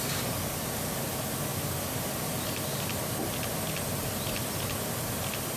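Steady outdoor background noise, a fairly quiet even hiss, with a few faint short ticks around the middle.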